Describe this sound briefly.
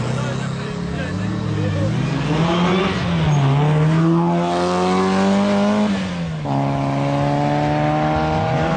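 Car engines being driven hard on a race track, pulling up through the gears: the engine note repeatedly climbs, drops at each shift and climbs again.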